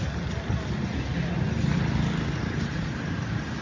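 A steady low rumble of outdoor street noise, like a vehicle engine running nearby, with a faint even hiss above it.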